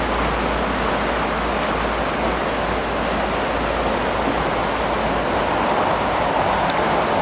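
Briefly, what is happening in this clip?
A river in spate after heavy overnight rain: the steady rush of fast, swollen floodwater.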